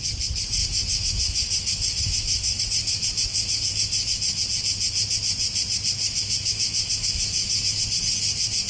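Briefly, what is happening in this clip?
A steady, dense chorus of cicadas buzzing in the trees, a fast pulsing high buzz that does not let up, over a faint low rumble.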